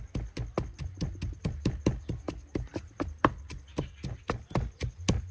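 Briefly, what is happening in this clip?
Cleaver chopping chilies and garlic on a thick wooden chopping block.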